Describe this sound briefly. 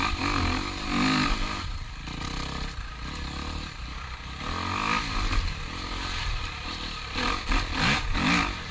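Engines running and revving, rising and falling in pitch.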